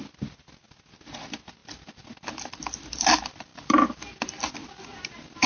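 Small fingerboard parts being handled close to the microphone: a string of light clicks and taps, with louder knocks about three and four seconds in and again near the end.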